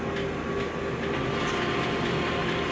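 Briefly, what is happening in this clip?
Office multifunction copier running a full-colour copy job.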